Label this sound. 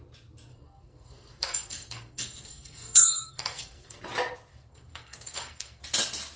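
drill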